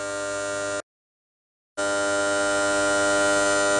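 Steady machine hum at one fixed pitch with many overtones, growing slowly louder. It drops out completely for about a second near the start and then resumes.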